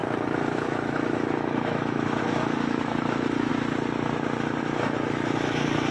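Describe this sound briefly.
Maize chaff cutter running steadily, chopping whole maize stalks and blowing the chopped fodder up its chute into a trailer.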